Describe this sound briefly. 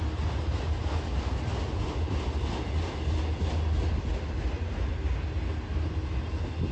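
Freight train of autorack cars rolling slowly past close by: a steady rumble and rattle of steel wheels on the rails, with some clickety-clack from the passing trucks.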